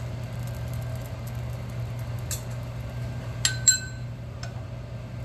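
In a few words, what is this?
frying food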